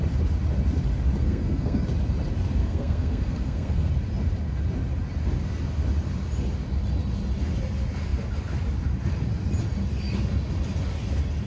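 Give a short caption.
Norfolk Southern freight train's cars rolling past with a steady low rumble and wheel clatter, and faint high squeals now and then.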